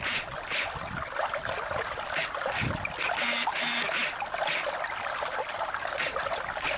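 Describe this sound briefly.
Water running and trickling in a small glacial meltwater stream, a steady rushing hiss.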